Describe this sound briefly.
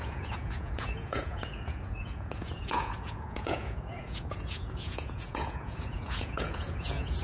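Pickleball rally: hard paddles striking a hollow plastic pickleball, with the ball bouncing on the hard court, giving a string of sharp pops at uneven intervals.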